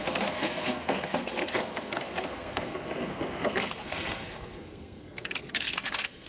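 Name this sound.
machine gun barrel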